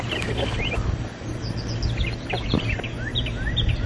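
Birds chirping, with a run of short rising notes in the last second or so, over a low steady background rumble.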